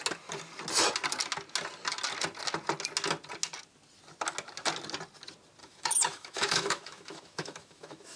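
Clicks and rattles of circuit boards and plug connectors being handled and fitted back into a Denon DCD-F100 CD player's sheet-metal chassis, in two flurries with a short lull about three and a half seconds in.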